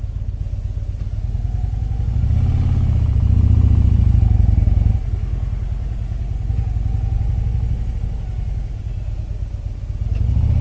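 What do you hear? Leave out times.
Touring motorcycle's engine running at low speed in town traffic, heard from the rider's seat.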